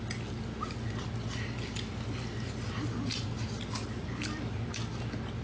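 A person eating close to the microphone: chewing with irregular crisp crunches and clicks, the loudest about three seconds in, over a steady low hum.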